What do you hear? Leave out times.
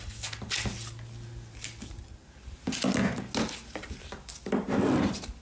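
Transfer tape over cut vinyl being rubbed down with a plastic scraper: a few light clicks.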